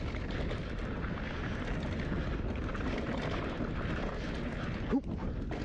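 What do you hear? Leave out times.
Wind buffeting a helmet- or bike-mounted action-camera microphone, mixed with mountain-bike tyres rolling over a dirt trail on a fast descent.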